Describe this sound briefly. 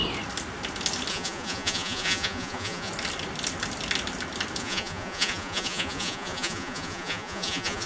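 Songbirds chirping over a steady wind noise.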